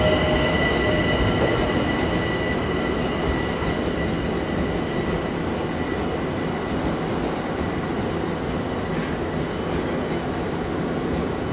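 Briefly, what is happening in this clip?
Electric multiple-unit trains on curved track: a steady high wheel squeal.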